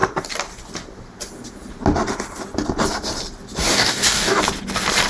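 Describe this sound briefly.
Scissors snipping through graph paper, with the sheet rustling and crinkling as it is handled and turned: a run of short, quick cuts and rustles.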